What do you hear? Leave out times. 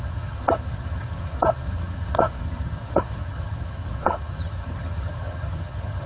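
Kitchen knife slicing a sausage into rounds on a bamboo cutting board.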